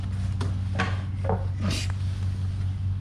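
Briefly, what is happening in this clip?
Handling noises: a cardboard box and cloth rustling, with a few light knocks, over a steady low hum.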